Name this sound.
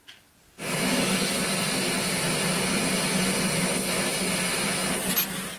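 torch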